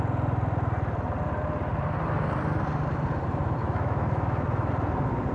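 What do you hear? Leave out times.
Engine and road noise from a vehicle travelling a rough dirt road.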